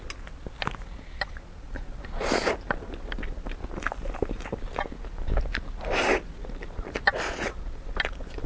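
Close-miked eating of a soft mirror-glazed mousse cake: a spoon scooping, then wet mouth and chewing sounds with small clicks, loudest about five and a half seconds in as the spoonful goes into the mouth.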